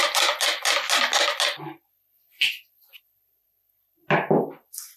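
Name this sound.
whisk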